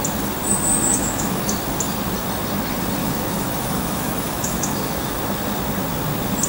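Dunnock giving short, thin, high-pitched calls, mostly single notes, with a brief run of notes about half a second in and a quick group of three near the end, over steady low background noise.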